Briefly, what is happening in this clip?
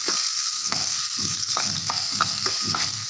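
Chopped onions, garlic and green chillies sizzling in hot oil in a kadai while they are lightly sautéed. A steel ladle stirs them, scraping the pan in repeated strokes over the steady hiss of the frying.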